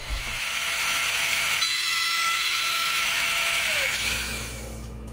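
Trim router running at speed with a steady high whine, then switched off about four seconds in and winding down to a stop.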